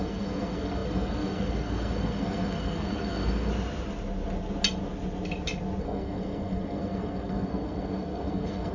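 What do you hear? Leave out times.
Scattered sharp metal clinks as a hot steel bar and steel pins knock against a steel bending jig while the bar is bent, over a steady low machine hum.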